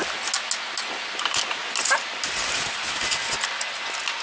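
Light, irregular metallic clicks and clinks of steel pliers and a soldering iron handling a crankshaft thrust half-ring on a ceramic tile, while the ring is being tinned with solder, with a faint hiss underneath.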